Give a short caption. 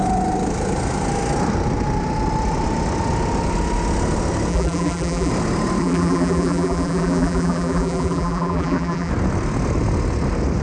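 Go-kart engine running hard on track.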